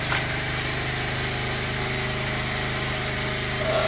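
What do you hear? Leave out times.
A steady, low mechanical hum that runs on unchanged.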